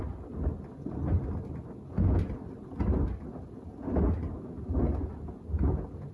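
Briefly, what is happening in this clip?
Beko WDR7543121S washer-dryer drum tumbling a wash load in soapy water during the wash phase, over a steady low hum.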